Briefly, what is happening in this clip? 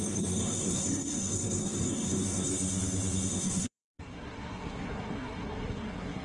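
Ultrasonic cleaning tank running with its liquid circulation pump: a loud steady hum with several high whistling tones above it, one of them slowly wavering in pitch.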